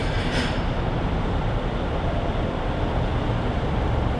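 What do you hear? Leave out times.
Heavy machinery running steadily with a low rumble, typical of a diesel tanker truck and its pump working while loading oily water.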